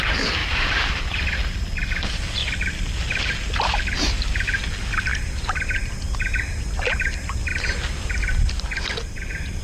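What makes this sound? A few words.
animal call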